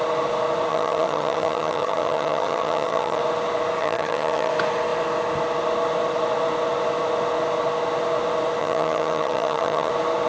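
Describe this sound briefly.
Steady hum of a small electric fan.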